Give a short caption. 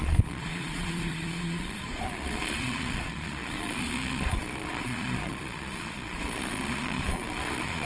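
Jet ski engine running at speed, its pitch rising and falling with the throttle, over the rush and spray of water, with sharp thumps as the hull hits the chop.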